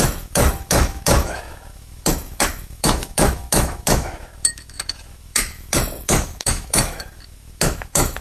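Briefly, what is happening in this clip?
Hammer driving a punch against a steel bearing race to knock it out of its housing, in quick runs of several blows with short pauses between, as the race is worked out a little at a time around its edge. The blows ring faintly.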